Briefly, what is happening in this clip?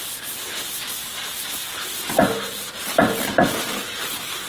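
Cloth pad rubbing finish onto a purpleheart wood cutting board.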